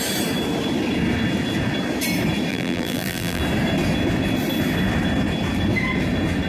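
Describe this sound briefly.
Freight train of covered hopper and tank cars rolling past at close range.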